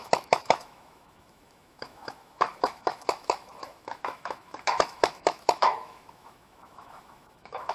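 Paintball markers firing in rapid bursts, about six to eight shots a second, in four volleys with short pauses between.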